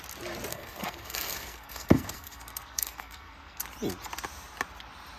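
Objects being handled and rustled while a storage locker's contents are sorted, with one sharp knock about one and a half seconds in, as of an item being put down, and a short "ooh" near the end.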